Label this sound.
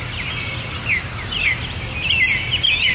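birds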